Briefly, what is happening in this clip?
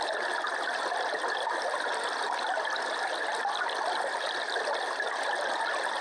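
Shallow river current over a cobble bed heard underwater through hydrophones: a steady rushing hiss dense with tiny pops and ticks, with no deep rumble.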